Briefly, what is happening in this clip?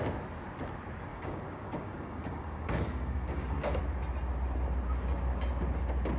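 Dura-Trac temporary flooring panels knocking and clattering as they are set down onto metal support beams and neighbouring panels: scattered sharp knocks.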